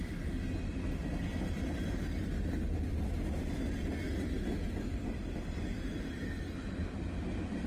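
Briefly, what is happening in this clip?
Freight train cars rolling past on the nearest track, a steady heavy rumble that grows louder. Sharp clicks from the wheels stand out a few times.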